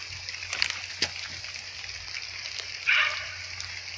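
An animal call, once, about three seconds in, over scattered faint clicks and a low steady hum.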